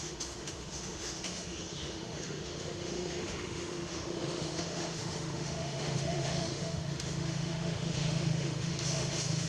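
A vehicle engine humming steadily, louder in the second half and dropping off near the end, with a few light clicks in the first second.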